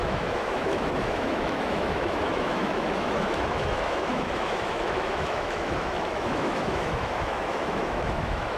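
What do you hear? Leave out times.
Steady rush of an underground cave stream flowing over rocks.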